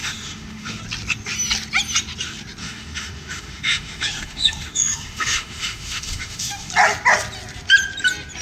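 Dogs on leashes whining and yipping in quick, high, pitch-bending cries as they face one another, with a few louder barks near the end.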